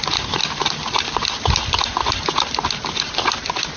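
Worm-chopping scissors snipping rapidly in a pot of worms, cutting them into fine pieces, about four snips a second.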